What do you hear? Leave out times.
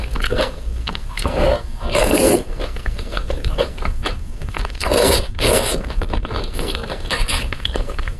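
Close-miked eating of thick noodles and chunks in spicy red sauce: chewing and biting in quick, irregular mouthfuls, with crunchy bites.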